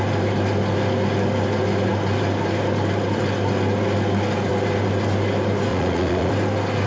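Metal-turning lathe running steadily with its chuck and workpiece spinning: an even machine hum under a broad hiss.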